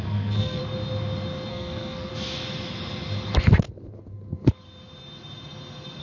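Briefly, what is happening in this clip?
Automatic car wash tunnel running behind window glass: spinning cloth brushes and water spray as a steady rushing noise with a low hum and a faint steady whine.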